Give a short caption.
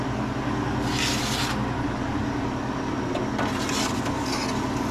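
Metal freeze-dryer trays scraping and clicking as they slide onto the shelf rack of a Harvest Right freeze dryer, several separate scrapes and sharp clicks over a steady low hum.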